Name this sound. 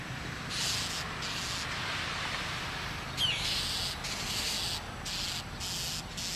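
mockingbird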